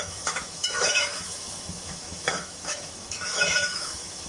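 A metal spoon scrapes and stirs peas, onion and masala frying in ghee in a metal pot, over a steady sizzle. The scrapes come irregularly, at times about every half second, with a few brief metallic squeaks of spoon on pot.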